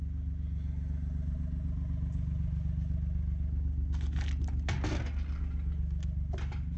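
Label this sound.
utility vehicle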